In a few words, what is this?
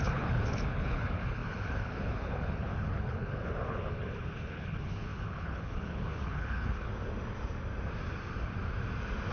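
jet aircraft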